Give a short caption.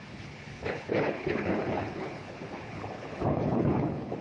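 Thunder over steady rain.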